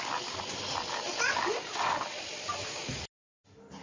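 Crunching of crisp fried rice sandige (rice fryums) being chewed, with a short rising squeak-like call about one and a half seconds in. The sound cuts off abruptly just after three seconds.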